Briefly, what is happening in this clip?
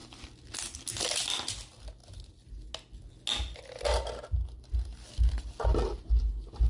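Rubber-gloved hands handling a clear plastic ball ornament and pulling it apart, plastic rubbing and scraping against the gloves.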